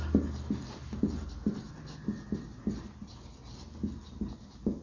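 Handwriting with a pen or marker: short, uneven strokes tapping and scratching on the writing surface, about two or three a second.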